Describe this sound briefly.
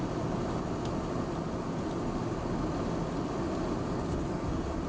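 Steady driving noise of a car on a wet road, heard from inside the cabin: tyre hiss and engine running at a constant speed.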